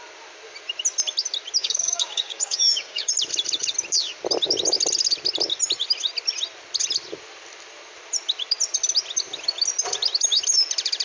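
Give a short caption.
A wild-caught European goldfinch (chardonneret) singing in its cage: fast twittering runs of high, tinkling notes in three long spells.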